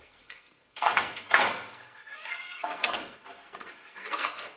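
Car radiator being worked up and out of its mounts in the engine bay, its tanks and frame scraping and knocking against the surrounding parts in a handful of irregular bursts, the loudest about one and a half seconds in.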